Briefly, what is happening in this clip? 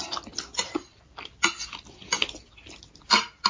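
Two people slurping and chewing spicy instant ramen noodles: wet slurps and mouth sounds scattered throughout.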